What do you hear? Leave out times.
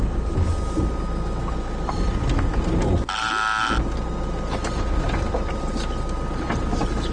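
Cab noise from a van grinding slowly up a steep, rough dirt track: steady engine rumble, with frequent knocks and rattles as it goes over the bumpy ground.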